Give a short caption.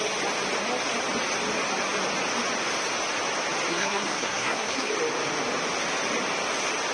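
Steady wash of water splashing from several swimmers doing front-crawl laps in an indoor pool.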